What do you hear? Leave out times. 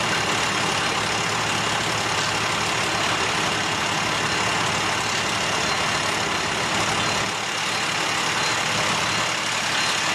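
Diesel freight locomotives approaching a grade crossing.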